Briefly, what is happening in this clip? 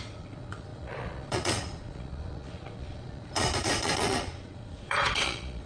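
Wire whisk beating a thick custard in a stainless steel pot, the metal wires scraping and clicking against the pot's sides and bottom again and again.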